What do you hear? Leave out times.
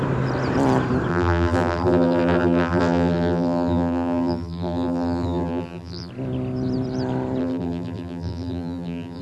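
Peugeot 106 XSi engine running at high revs.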